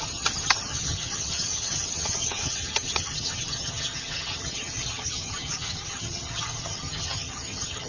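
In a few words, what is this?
snake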